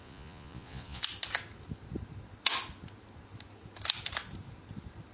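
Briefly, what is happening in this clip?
Spring-powered M92A1 toy airsoft pistol being worked and fired.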